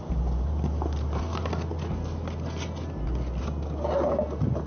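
Sandpaper being handled against a Honda RS125 Fi's plastic headlight cowling, a sheet rustling and scraping by hand, with louder scrubbing strokes about four seconds in as the sanding gets under way.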